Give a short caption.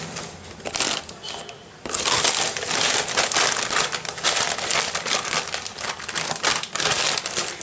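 Rustling and crinkling of wheat flour being scooped out with a measuring cup and tipped into a ceramic bowl, three cupfuls, in bursts with short pauses between them.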